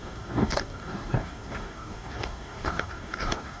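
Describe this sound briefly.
Vitus hardtail mountain bike rattling over a rough gravel trail: scattered clicks and knocks from the frame, chain and handlebar-mounted camera.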